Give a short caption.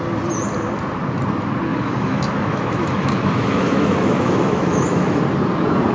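Steady rumble of road traffic, growing slowly louder, with a few short high chirps like small birds over it.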